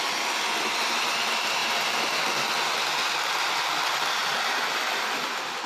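HO-scale Bachmann diesel locomotive and its train of freight cars running along the model track, a steady mechanical rolling noise of wheels on rails and the locomotive's motor. It grows loudest as the train passes close about three and a half seconds in, then fades as it draws away.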